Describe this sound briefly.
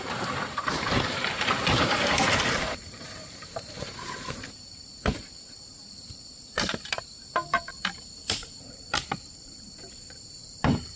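Rustling.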